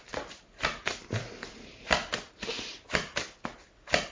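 Oracle and tarot cards being handled by hand: a run of light, irregular taps and flicks as cards are picked from the spread.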